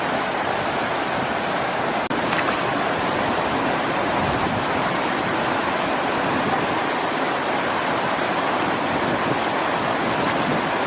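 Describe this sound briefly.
Steady rushing of flowing water, unbroken and even throughout.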